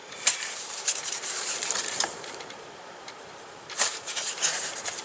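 Prismacolor colorless blender pencil scratching over a sanded Pastelbord surface in quick short strokes, in two spells of about two seconds each, blending the layers of colored pencil.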